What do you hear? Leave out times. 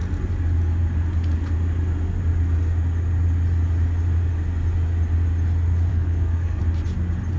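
Steady low engine rumble, an even hum that holds without change.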